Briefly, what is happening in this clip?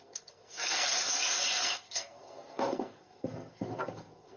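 Two hissing bursts of a WD-40 aerosol can spraying through its straw into a washing machine motor's carbon brush holder to free the brush.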